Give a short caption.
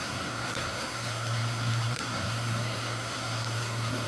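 Shallow rocky creek running: a steady rushing hiss of water over stones.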